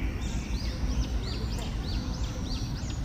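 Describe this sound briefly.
Birds calling outdoors: many short, high chirps in quick clusters, some groups rising in pitch, over a steady low rumble.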